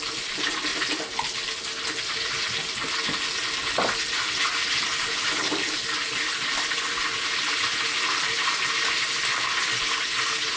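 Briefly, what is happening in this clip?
Tofu frying in hot oil in a wok: a steady sizzle, with a few clicks of a metal spatula against the pan.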